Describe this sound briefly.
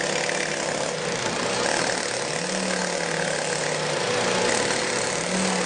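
Doosan crawler excavator's diesel engine running steadily.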